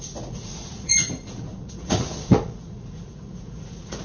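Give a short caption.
Kitchen handling noises: four separate knocks and clunks.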